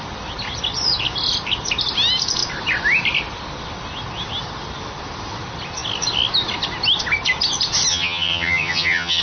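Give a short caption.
Garden warbler (Sylvia borin) singing.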